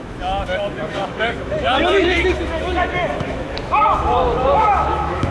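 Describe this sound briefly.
Voices calling and shouting during a football match, in scattered bursts, with a few sharp thuds of the ball being kicked.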